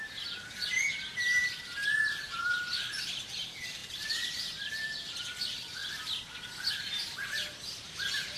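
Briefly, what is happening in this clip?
Small songbirds chirping continuously, with many short, quick calls overlapping one another.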